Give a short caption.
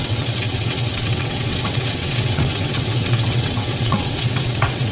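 Chopped onion sizzling steadily in hot oil in a pot, with scattered sharp clicks and scrapes as a wooden spatula stirs it. A steady low hum runs underneath.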